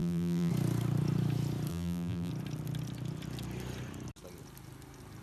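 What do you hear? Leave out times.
Hot cooking oil bubbling and sizzling in a wide wok as egg fries for telur gulung.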